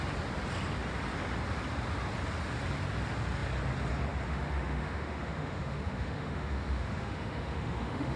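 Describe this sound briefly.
Steady low rumble of city street traffic.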